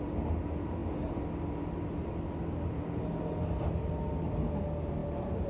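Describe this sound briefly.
JR 201 series electric train running between stations, heard from inside the car.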